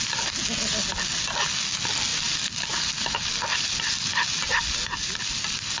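Chopped onions sizzling in oil in a small nonstick frying pan on a camping gas stove. A metal spoon stirs them, scraping and clicking against the pan many times over the steady sizzle.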